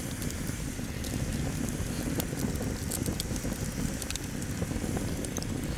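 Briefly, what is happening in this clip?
Wood fire burning in a fire pit, a low rush of flame with scattered sharp crackles and pops from the logs.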